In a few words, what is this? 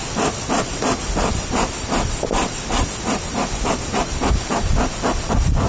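hive frames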